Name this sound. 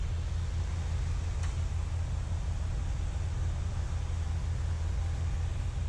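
machinery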